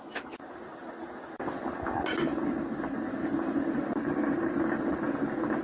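Cooked rice tipped from a glass bowl into a pot of chicken biryani masala, with a few light clicks. Then a steady bubbling simmer of the covered biryani pot under a glass lid, with one sharp clink just after it begins.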